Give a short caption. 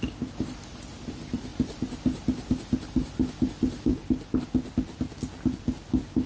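Colour pencil stroking on hot-press watercolour paper.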